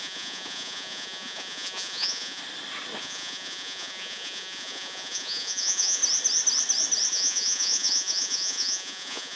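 A bird calling: a single rising chirp about two seconds in, then a quick run of about fifteen rising whistled notes, some five a second, lasting about three seconds from around halfway. A steady high insect drone runs underneath.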